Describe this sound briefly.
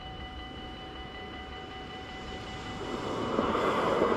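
A tram passes over a level crossing.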